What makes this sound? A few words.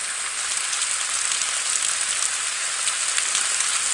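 rain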